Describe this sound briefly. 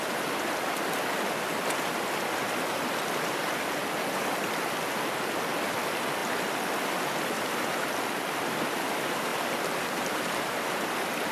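Steady rush of a stream's fast water tumbling over rocks, even and unbroken throughout.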